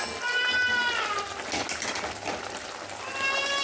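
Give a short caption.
A cat meowing several times.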